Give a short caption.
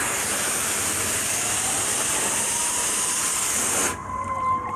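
Garden hose spray nozzle spraying water onto a dog and into a shallow plastic paddling pool.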